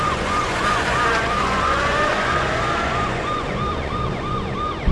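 Ambulance siren in a fast yelp, its pitch rising and falling about three times a second, over a low steady hum. Near the end a loud low rumble cuts in.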